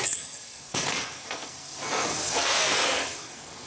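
Metal clicks and a sharp knock as steel U-joint parts are handled at a shop press, then a rushing, scraping noise lasting about a second.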